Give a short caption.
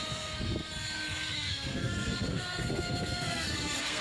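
Nitro glow two-stroke engine and rotors of a TSA Infusion 600N Pro radio-controlled helicopter in flight. The engine whine rises and falls in pitch as the helicopter manoeuvres overhead.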